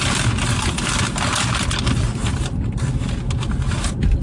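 Paper food wrappers and packaging rustling and crinkling in irregular clicks, the loudest about one and a half seconds in, over a steady low hum.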